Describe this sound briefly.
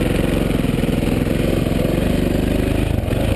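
Dirt bike engines under way on a trail, the nearest one loudest, its pitch rising and falling with the throttle.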